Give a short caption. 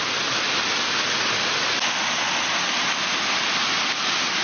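Water pouring down a small concrete dam spillway and falling onto rocks.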